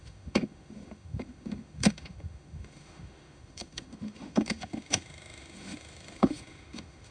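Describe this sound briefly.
Kitchen knife chipping and scraping waste wood out of a sawn groove in a board: irregular sharp clicks and scrapes.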